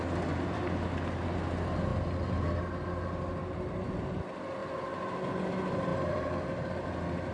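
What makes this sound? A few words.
combine harvester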